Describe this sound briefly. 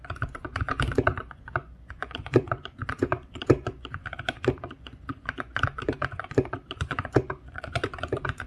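Typing on an Anne Pro 2 60% mechanical keyboard with Durock T1 tactile switches, lubed with Krytox 205g0 and filmed, under SA-profile keycaps: a steady stream of keystrokes.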